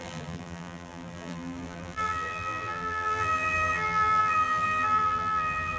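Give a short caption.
Vehicle engines and traffic running.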